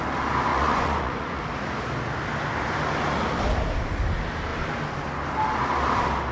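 Steady road-traffic noise that swells twice as vehicles pass, about half a second in and again near the end.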